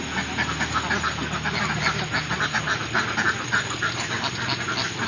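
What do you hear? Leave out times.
A flock of Indian Runner ducks feeding greedily from a tub, quacking over a dense, continuous patter of short sharp clicks.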